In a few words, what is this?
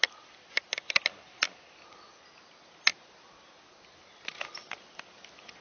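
bird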